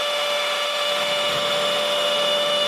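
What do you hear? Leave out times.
CNC router spindle running steadily and milling florist foam, giving a high multi-tone whine. A lower hum starts and stops several times.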